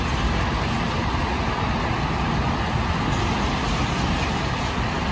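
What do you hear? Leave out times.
Steady rain falling on wet paving, an even hiss.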